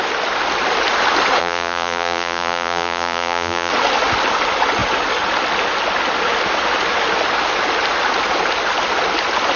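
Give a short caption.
Steady rushing and splashing of water falling over rocks, as from a small garden waterfall.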